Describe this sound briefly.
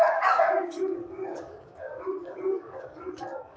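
Shelter dogs barking in the kennels, repeated sharp barks coming in clusters with short gaps between them.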